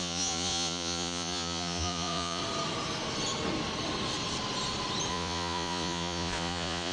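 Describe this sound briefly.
Sydney Trains double-deck electric suburban train running past a station platform.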